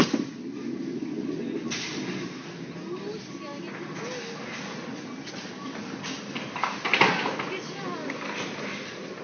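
A small duckpin bowling ball lands on the wooden lane with a loud thud and rolls away with a low, steady rumble, knocking once about one and a half seconds in. About six and a half seconds in there is a clatter, typical of the ball striking the pins.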